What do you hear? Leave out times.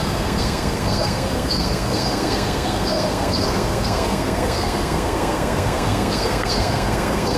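Outdoor summer ambience.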